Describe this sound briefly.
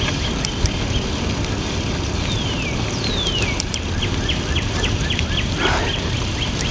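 Bicycle riding over wet pavement and grass, with rolling noise and wind on the microphone. Birds call now and then with short falling whistles.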